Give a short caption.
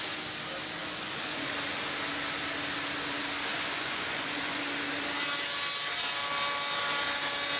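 Weinig Conturex woodworking CNC machining centre cutting timber.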